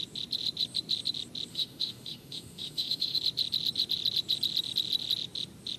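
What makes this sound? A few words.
insect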